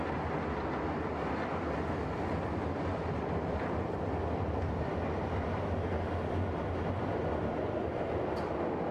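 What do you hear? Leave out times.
Toei 10-300 series subway car heard from inside the cabin while running between stations: a steady, loud rumble of wheels on rail and running gear.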